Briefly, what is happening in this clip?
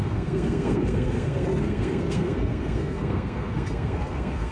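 Running noise inside an N700S Shinkansen passenger car: a steady low rumble of the train on the rails, with scattered faint clicks and knocks.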